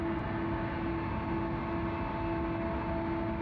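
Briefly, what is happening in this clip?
Jet airliner's engines running at idle: a steady hum with several held tones over a broad hiss.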